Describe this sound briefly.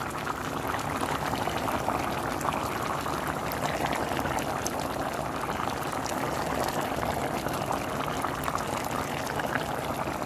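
Pot of green beans, potatoes and ham hock boiling in its broth: a steady bubbling with many small pops.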